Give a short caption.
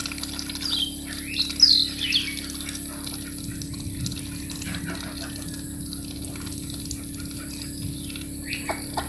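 Several domestic ducks dabbling their bills in a dish of wet feed: wet slurping, splashing and bill clicks.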